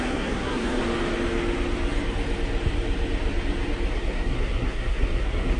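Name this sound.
car engine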